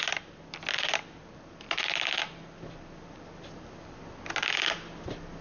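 Fast typing on a KZZI K75 Pro mechanical keyboard with Moment linear switches. The keys clatter in four short bursts of rapid clicks, each about half a second long.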